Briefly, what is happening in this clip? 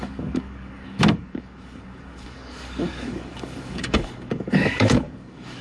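Irregular clicks, knocks and rattles of hand tools working in a car's plastic dashboard to undo the head unit's mounting nuts.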